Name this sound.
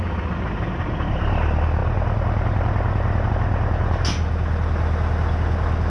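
truck engine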